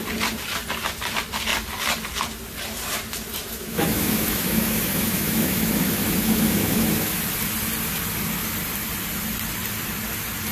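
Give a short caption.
A hand-held salt grinder clicking rapidly as salt is ground over the griddle.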